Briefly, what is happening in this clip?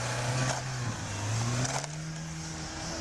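Lada Niva's engine revving hard under load through snow, with a hiss from the spinning wheels.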